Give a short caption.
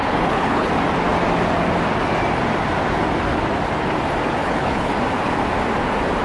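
Steady city road traffic noise, an even wash of sound with no single passing vehicle standing out.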